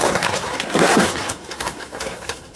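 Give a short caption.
Clear plastic bag of dried lamb tripe dog treats crinkling, with cardboard box flaps rustling, as a dachshund noses and tugs at the bag.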